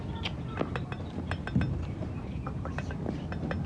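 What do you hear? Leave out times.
Dishes and utensils clinking and tapping lightly: scattered small clicks, a few with a brief ring.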